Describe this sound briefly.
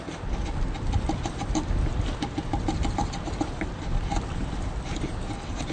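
Hand wood chisel paring a softwood board, with irregular scraping strokes and short squeaks as the blade digs in and lifts shavings; the blade is still dull and needs sharpening to cut cleanly.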